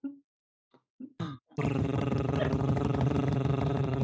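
A man's vocal drum roll: a rolled, buzzing 'drrr' held at one low pitch for about two and a half seconds, starting nearly two seconds in after a few short mouth sounds.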